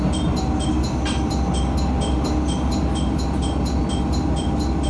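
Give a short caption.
Matsuura Railway MR-600 diesel railcar running, heard from inside the car: a steady low engine and running rumble with a faint steady whine over it.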